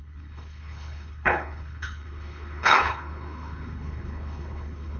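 Cookware clattering: two sharp metallic clinks of pots and utensils, about one and a half and two and a half seconds in, the second the louder with a short ring, plus a few lighter knocks over a steady low hum.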